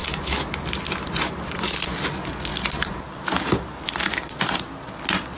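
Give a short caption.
Thick white fluffy slime being squeezed, pressed and pulled apart by hand, giving irregular sticky crackles, pops and tearing sounds.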